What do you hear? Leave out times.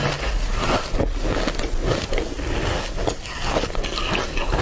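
Close-miked biting and chewing of a soft, layered food coated in green powder, with many small crackling clicks throughout.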